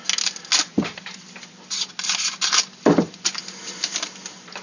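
Foil wrapper of a Panini Titanium hockey card pack crinkling and rustling in short bursts as the opened pack is handled and the cards are pulled out. There is a small knock about a second in and a louder thump about three seconds in.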